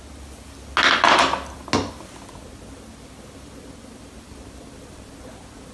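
Handling noise while working clay on a banding wheel: a short burst of scraping knocks about half a second in, then a single knock, against a quiet room.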